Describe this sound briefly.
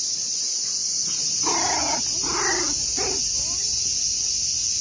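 Cicadas buzzing in a loud, steady, high-pitched drone.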